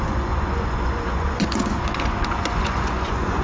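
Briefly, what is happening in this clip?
Steady low rumble of road traffic, with a few sharp clanks and clicks of a pan and pot being handled on a two-burner propane camp stove.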